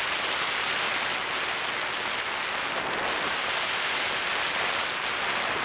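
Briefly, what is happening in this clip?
Steady rushing of the airstream over the onboard camera's microphone on an FPV Raptor model plane in flight, with the faint steady hum of its electric motor and propeller underneath.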